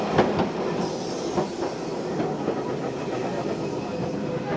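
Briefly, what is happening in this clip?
A tram passing close by in the street, its wheels clattering over the rails.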